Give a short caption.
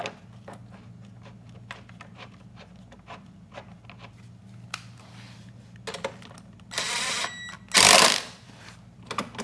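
Clicks and knocks of a replacement plastic mower drive wheel and its parts being handled and fitted onto the axle gear, over a steady low hum.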